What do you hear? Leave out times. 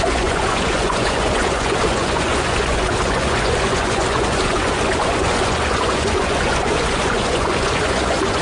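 Shallow mountain stream rushing and splashing over boulders in a small cascade: a steady white-water rush with scattered small splashes.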